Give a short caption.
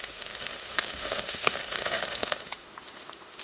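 Chicken yakitori skewers sizzling on a wire grill over charcoal, with frequent sharp crackles and pops.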